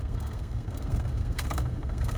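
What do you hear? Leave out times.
Pickup truck heard from inside the cab, rolling slowly along a dirt road: a steady low rumble from the engine and tyres, with scattered short rattles and knocks as the truck goes over the bumps.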